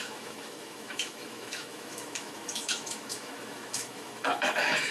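Small crackles and clicks of a cooked shellfish shell being picked apart by hand, with a louder crunch of shell about four and a half seconds in.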